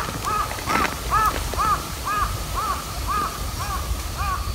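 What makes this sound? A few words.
bird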